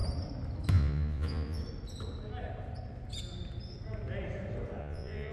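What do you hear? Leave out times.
Basketball game in a large gym: a ball bouncing on a hardwood court, with players' voices calling out and the echo of the hall.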